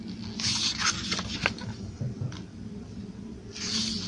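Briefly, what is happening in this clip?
Pages of a photobook being turned by hand.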